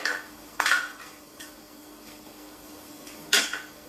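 Hard plastic toy kitchen pieces clacking against each other and the table: a few sharp clacks, one just after the start, a louder one about a second in and another near the end, over a faint steady hum.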